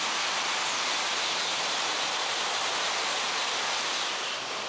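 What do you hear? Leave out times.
Coupled E6 and E5 series Shinkansen passing through the station without stopping.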